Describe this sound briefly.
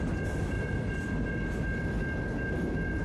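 Freight cars (autoracks and loaded gondolas) rolling past at speed.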